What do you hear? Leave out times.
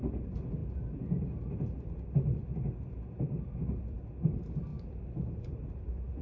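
Mugunghwa-ho passenger train heard from inside a coach, running at speed: a steady low rumble of wheels on rails with scattered short knocks.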